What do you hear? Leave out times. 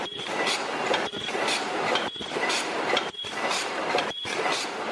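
Debao-5000S paper bucket forming machine running.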